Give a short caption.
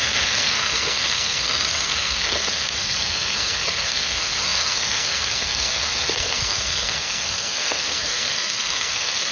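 Beef slices sizzling on a hot grill pan: a steady hiss with occasional faint ticks.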